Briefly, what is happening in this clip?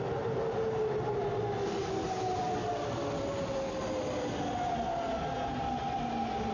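Hanshin 5700 series 'Jet Car' electric train pulling into a station over rumbling wheel and rail noise. Its electric motors whine in several tones that fall in pitch as it slows for the stop.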